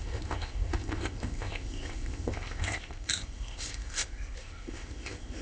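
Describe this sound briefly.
Close-miked biting and chewing of a McDonald's chicken burger: soft crunches and wet mouth clicks scattered throughout.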